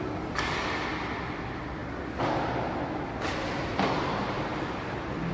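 Ice hockey play: four sharp clacks of stick, puck and boards, each with a short echo trailing off.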